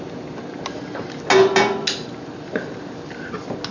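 An ice cream scoop clicking and scraping as a scoop of raw ground-beef meatball mixture is dropped onto an enamelled broiler pan. The loudest clatter, with a brief ring, comes about one and a half seconds in, followed by a few lighter clicks.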